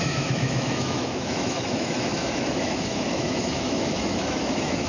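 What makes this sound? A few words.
freight train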